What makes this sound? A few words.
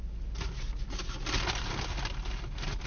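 food wrapper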